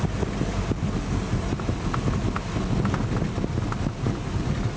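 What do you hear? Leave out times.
Cessna 172 floatplane's engine and propeller running through a landing on a lake, heard inside the cabin.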